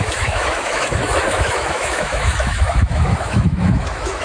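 Wind buffeting an outdoor phone microphone in uneven low rumbling gusts, over a steady rushing hiss.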